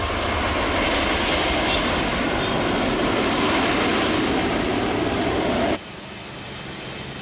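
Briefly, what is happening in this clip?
Airbus A320-200's twin turbofan engines at takeoff power during the takeoff roll: a high steady whine that dips in pitch as the jet passes.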